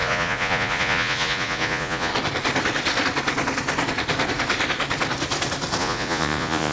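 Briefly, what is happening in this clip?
Victorian Railways R class 4-6-4 steam locomotive R766, an oil burner with double Lempor exhaust, working hard up a 1 in 50 grade with a passenger train; its exhaust beats grow steadily louder as it approaches.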